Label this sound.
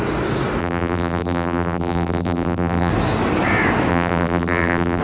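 crow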